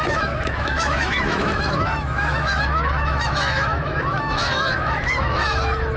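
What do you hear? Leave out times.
A flock of geese honking, many overlapping calls at once, over a steady low hum.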